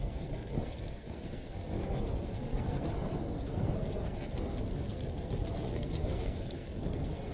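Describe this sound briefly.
Ride-along sound of a mountain bike descending a loose, rocky trail: tyres crunching over stones, knocks and rattles from the bike, and a continuous low rumble of wind on the camera's microphone.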